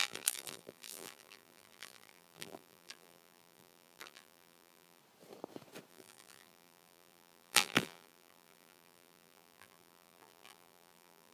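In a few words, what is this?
bow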